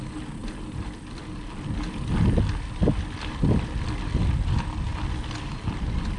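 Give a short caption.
Mountain bike rolling over a dirt trail.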